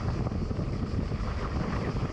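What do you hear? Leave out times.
Steady wind noise buffeting the microphone of a camera riding along on a mountain bike, over the rumble and rattle of the bike's tyres rolling on a dry dirt trail.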